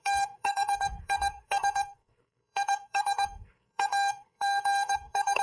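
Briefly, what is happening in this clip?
Morse code sidetone from an HRS CW Hotline's built-in keyer, keyed with a stainless steel Morse paddle: a single buzzy pitch switching on and off in dits and dahs, sent in groups with short pauses between them.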